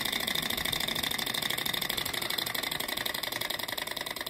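Small desktop hot-air Stirling engine running on its spirit-lamp flame, its flywheel and crank linkage making a rapid, even clatter that eases off slightly near the end.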